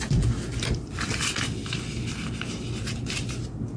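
Clear plastic pockets of a ring-binder savings planner and a paper banknote rustling and crinkling as a bill is tucked into a pocket, with scattered light clicks and a low thump near the start.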